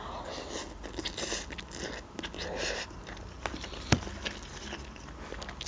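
Close-up mouth sounds of instant noodles being eaten: a slurp of noodles, then wet chewing, with one sharp click a little after four seconds in.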